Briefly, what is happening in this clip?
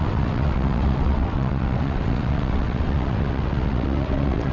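Steady street ambience dominated by a low, even rumble of road traffic.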